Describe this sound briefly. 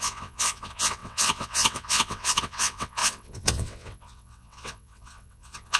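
Ratcheting Torx T20 hand screwdriver clicking rapidly as screws are backed out.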